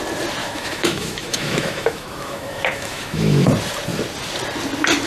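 Handling noises while acrylic paint is squeezed from plastic bottles onto a canvas: about six separate sharp clicks and light knocks, spread unevenly through the stretch.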